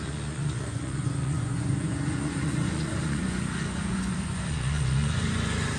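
Motor vehicle engines running on the road, a steady low hum whose pitch drifts slowly, a little louder near the end.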